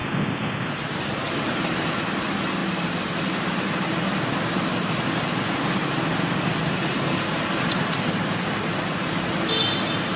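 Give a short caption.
An insect's steady, high-pitched trill: one unbroken tone over a faint hiss.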